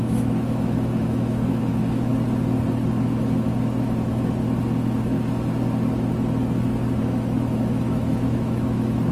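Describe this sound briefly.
Steady low hum that holds unchanged throughout, with a few faint ticks now and then.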